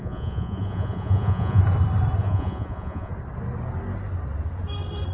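Low background rumble like passing traffic, swelling about two seconds in and then easing, with short high thin tones over it.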